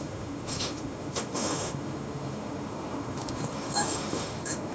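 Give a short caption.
Noodles being slurped in several short noisy bursts, mixed with metal cutlery clinking against a glass bowl.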